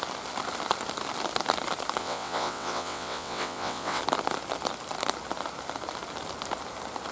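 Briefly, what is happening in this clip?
Heavy rain falling close by, a steady hiss with many individual drops pattering.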